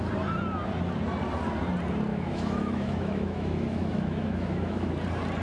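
Super stock pulling truck's engine idling steadily with a deep, even rumble.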